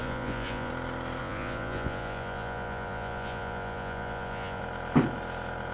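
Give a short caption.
Oxygen machine running with a steady hum while oxygen is fed by mask to a calf with breathing trouble.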